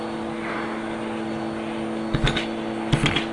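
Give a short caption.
Vacuum cleaner running steadily with a humming motor, its wand sucking up plastic bottle caps.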